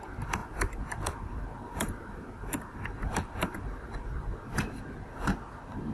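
Typing on a computer keyboard: a series of separate key clicks, unevenly spaced.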